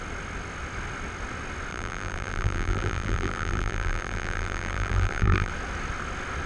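Steady rush of river water over a riffle, heard from a raft, with irregular low rumbling on the microphone and a single sharp thump a little before the end.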